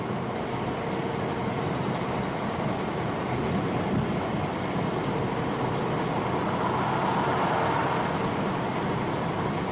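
Steady cab noise of a semi-truck cruising at highway speed: the diesel engine's low drone mixed with tyre and wind noise, with no change in pace.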